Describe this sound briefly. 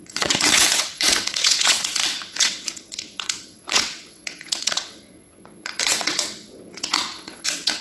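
Plastic and foil ration packaging crinkling and rustling as it is handled, in irregular bursts with short pauses.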